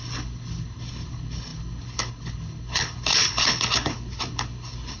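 Tarot cards shuffled by hand: soft rustling, then a quick run of sharp card snaps about three seconds in.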